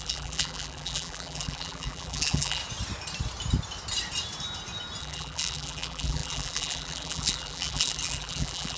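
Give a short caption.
Light, scattered high chiming notes throughout, over a steady low rumble.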